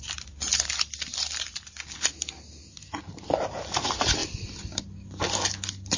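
Foil-wrapped trading-card packs crinkling and rustling as hands dig through a cardboard box, in short irregular spurts.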